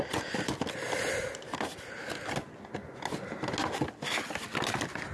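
A cardboard Funko Pop box being opened by hand: scattered clicks, taps and scraping as the flap is worked open and the figure is pulled out, with a cluster of knocks near the end.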